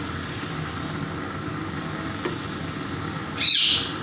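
Chicken pieces simmering in a pan of chili sauce, vinegar and soy sauce that has almost cooked dry, a steady low sizzle. Near the end there is a sharp, loud, high-pitched rasp lasting about half a second.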